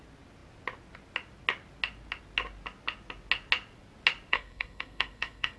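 An eyeshadow brush being tapped about twenty times in a quick series of sharp clicks, roughly four a second with a short pause midway, knocking loose powder off the brush to show the shadow's fallout.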